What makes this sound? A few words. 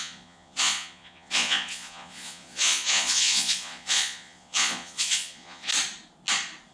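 ratchet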